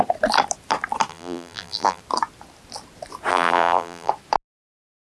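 Labrador retriever crunching and chewing a dried shark-cartilage treat close to the microphone, a quick run of sharp crunches. The sound cuts off suddenly near the end.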